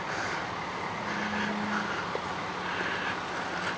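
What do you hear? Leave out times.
Steady low drone of a vehicle engine running over outdoor background noise.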